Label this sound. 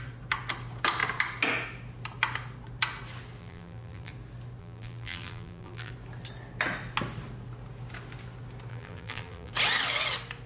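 cordless drill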